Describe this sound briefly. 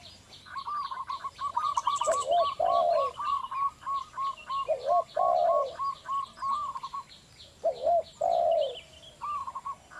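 Zebra doves cooing.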